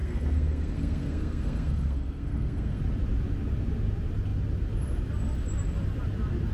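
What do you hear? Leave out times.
Busy city street ambience: a steady rumble of road traffic with people talking nearby.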